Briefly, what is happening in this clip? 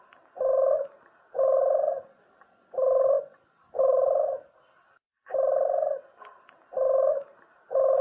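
Collared doves (puter and deruk jawa) cooing on a bird-lure recording.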